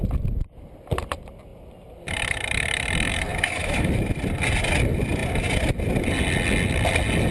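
BMX bike rolling over concrete: tyre rumble and wind rushing over the bike-mounted microphone. The noise drops away under a second in, with a couple of clicks, then comes back loud and hissing about two seconds in.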